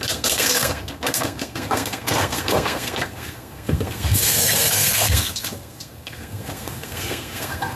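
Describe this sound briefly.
Kitchen handling noises: irregular clatter, clicks and knocks of dishes and containers being moved.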